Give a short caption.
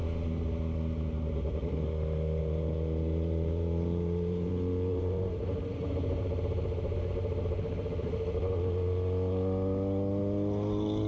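Motor vehicle engine pulling through the gears on the road.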